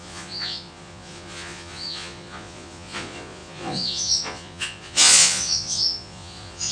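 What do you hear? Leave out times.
Galvanized chicken wire being bent and worked by gloved hands: light scattered rustling and scraping of the wire mesh.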